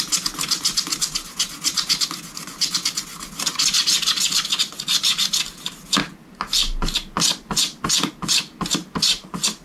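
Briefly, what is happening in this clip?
Wooden stylus scratching the black coating off a scratch-art card in quick, dry strokes.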